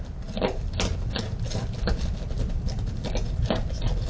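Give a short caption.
A string of light, irregular clicks and taps, about ten in all.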